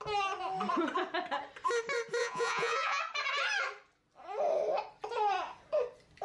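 Baby belly-laughing in repeated bursts of giggles, with a short break about four seconds in.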